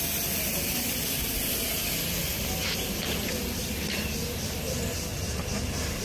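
Steady high hiss of outdoor background noise, with a few sharp clicks around the middle and near the end. From about halfway a faint high pulsing repeats a few times a second.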